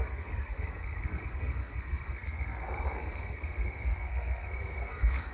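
Crickets chirping in a steady rhythm of about three chirps a second, over a low, uneven rumble on the microphone. A single louder thump comes about five seconds in.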